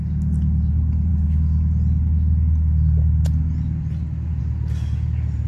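A man chewing melon and eating from a spoon, with a few faint wet mouth clicks, over a steady low rumble.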